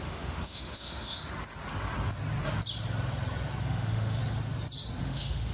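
Small birds chirping: a series of short, high chirps at irregular intervals over a steady low hum.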